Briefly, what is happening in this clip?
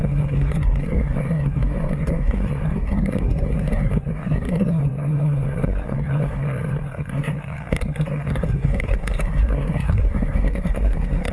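Constant low wind rumble and buffeting on a fork-mounted camera riding on a mountain bike, mixed with tyre and trail rattle as the bike rolls over dirt and sand.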